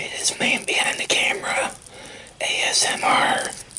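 A man whispering close to the microphone in two phrases.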